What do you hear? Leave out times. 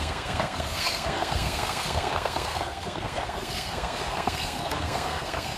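Wind buffeting the microphone and water rushing along the hull of a moving motorboat, with the outboard's low steady drone underneath.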